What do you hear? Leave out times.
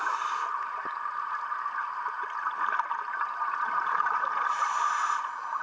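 Scuba regulator exhaust.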